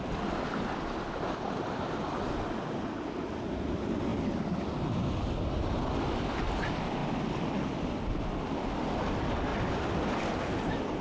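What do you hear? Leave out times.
Ocean surf washing against the rocks, with wind buffeting the microphone and a few low thumps.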